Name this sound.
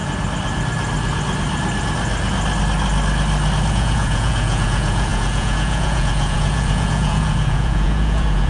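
diesel train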